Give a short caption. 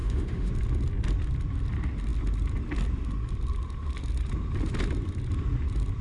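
Bike riding fast down a dirt forest singletrack, with heavy wind rumble on the camera microphone and frequent rattles and knocks as it goes over bumps.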